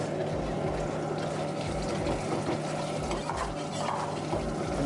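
A stainless-steel ladle stirring and scraping a thick gravy round a black iron wok on a gas burner, mixing cashew paste into it, over a steady low hum.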